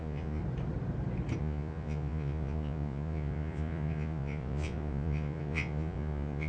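Small screwdriver tightening the rangefinder mounting screws on a Mamiya Super 23 camera body: scattered light metallic clicks and ticks of the tool against the screw heads and the metal body, one a little louder about five and a half seconds in, over a steady low hum.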